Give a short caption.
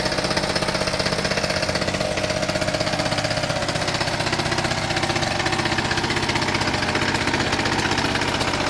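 Minarelli 50 cc two-stroke scooter engine idling steadily through an aftermarket expansion-chamber exhaust, with a rattly two-stroke beat.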